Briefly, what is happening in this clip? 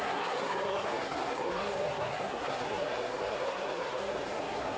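A train rolling past on the rails.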